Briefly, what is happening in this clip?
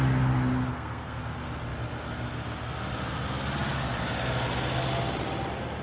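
Street traffic.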